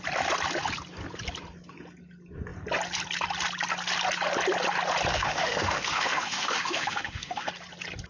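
Water splashing and trickling in two spells: a short one at the start, then a longer, louder one from about two and a half seconds in that stops shortly before the end.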